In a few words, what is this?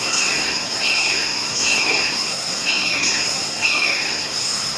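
hawk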